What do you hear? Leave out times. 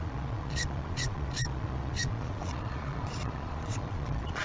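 Hobby knife blade trimming the edge off a small plastic model part.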